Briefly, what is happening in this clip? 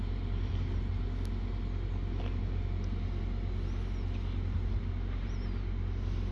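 Transport for Wales Class 175 diesel multiple unit running slowly into the platform, its engines a steady low drone.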